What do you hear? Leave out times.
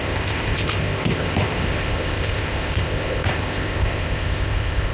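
Street ambience: a steady low traffic rumble under faint crowd noise.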